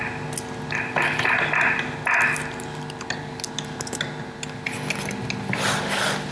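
Soft scuffs, rustles and scattered clicks of dancers' bodies and shoes moving on a studio floor, with a longer scuff about five and a half seconds in, over a steady low room hum.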